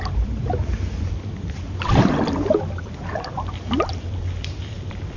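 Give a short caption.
Underwater bubbling: bubbles gurgling over a steady low rumble.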